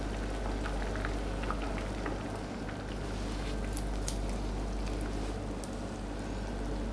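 Water with fruit peels and cores simmering in a pan over a gas burner, bubbling and popping softly, over a steady low hum. A few small sharp clicks come about three and a half seconds in.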